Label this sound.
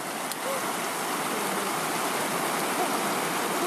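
water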